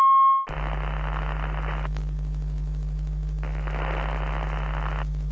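A steady test tone fades out within the first second. It gives way to a low, steady electrical hum, with two stretches of hiss like TV static, each about a second and a half long, over an old TV test-card end screen.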